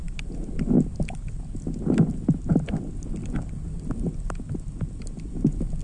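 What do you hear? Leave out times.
Water sloshing and knocking against a camera in the sea during night spearfishing.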